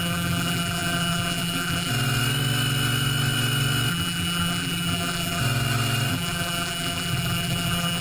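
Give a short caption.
Quadcopter's four 1250 kV brushless motors driving 9x5 Graupner propellers in flight, a loud steady hum with a high whine above it, heard from right on the frame.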